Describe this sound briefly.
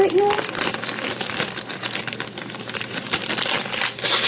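Clear plastic zip-top bag crinkling as it is handled and shaken with a dry mix inside, in uneven bursts.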